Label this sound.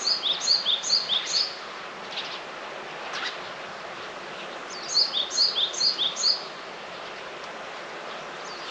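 songbird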